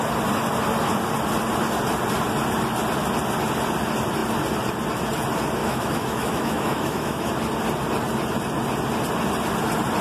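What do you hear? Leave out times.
John Deere 1170 combine harvester's diesel engine idling steadily.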